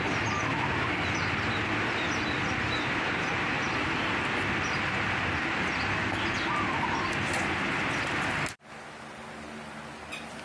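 Steady rushing background noise with faint, scattered high chirps. It cuts off abruptly about nine seconds in, giving way to a quieter hiss.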